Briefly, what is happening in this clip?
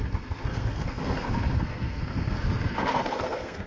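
Mountain bike ridden fast down a dirt forest singletrack: wind buffeting the camera microphone over the tyre rumble, with frequent sharp clacks and rattles of the bike over bumps and roots.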